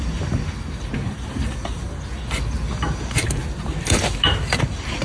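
Long-handled spade-bladed hoof knife working into a donkey's overgrown hoof horn: low scraping and a few knocks, with one sharp crack a little over three and a half seconds in.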